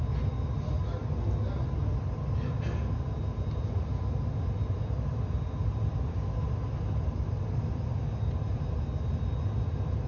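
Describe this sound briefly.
Steady low roar of a glassblowing hot shop's gas-fired glory holes and furnaces.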